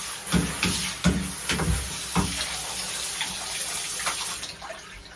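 Handheld shower spraying water over a dog standing in a bathtub, a steady hiss that fades out a little before the end. Four louder splashes land in the first half.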